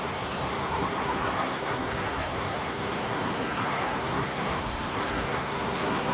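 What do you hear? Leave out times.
Water park ambience: a steady rush of water running down a multi-lane water slide and pouring into the pool, with faint distant voices and shouts.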